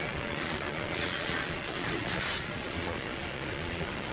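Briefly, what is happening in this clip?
Track-renewal machine running steadily as it lays rail onto the sleepers.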